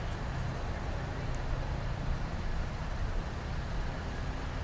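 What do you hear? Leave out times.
Steady low rumble of motor vehicle traffic, an engine running without a break.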